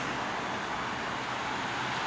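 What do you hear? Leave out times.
Steady noise of multi-lane expressway traffic.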